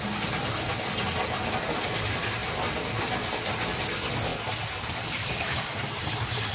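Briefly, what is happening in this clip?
Water pouring steadily from a hose into the drum of a top-loading washing machine, splashing onto the laundry inside as the tub is filled for the rinse.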